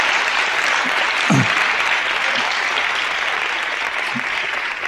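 Audience applauding, with one sharper, louder sound about one and a half seconds in, tapering off near the end.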